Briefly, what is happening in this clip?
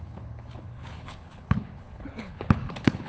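Basketball dribbled on a concrete court.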